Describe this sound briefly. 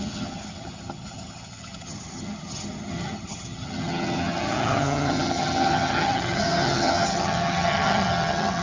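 Off-road jeep's engine revving hard as it climbs a steep slope.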